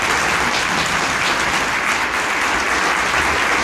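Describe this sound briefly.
Large audience applauding: dense, steady clapping from a roomful of people, loud and sustained.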